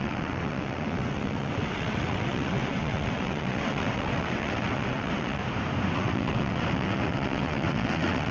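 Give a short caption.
Ocean surf breaking and washing over a flat rock shelf at the water's edge, a steady rush of foam and water.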